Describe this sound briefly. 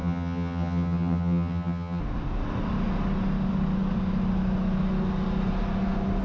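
BMW E92 335i race car's N54 twin-turbo inline-six engine at racing speed.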